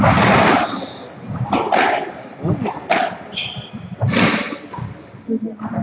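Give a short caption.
Spectators chatting among themselves, several voices overlapping, with a few short sharp knocks now and then.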